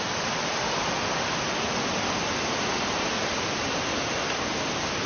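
Pha Suea waterfall, a steady, even rush of falling water.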